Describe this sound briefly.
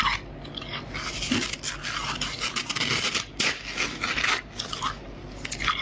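Freezer frost being bitten and chewed close to the microphone: crisp crunching and crackling in irregular bursts.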